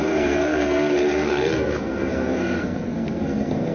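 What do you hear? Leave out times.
Several kart cross buggies with 500 cc motorcycle engines racing on a dirt track, engine notes overlapping and rising and falling over and over as the drivers lift off and accelerate through the corners.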